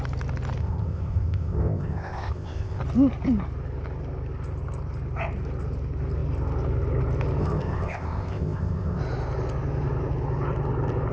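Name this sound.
dog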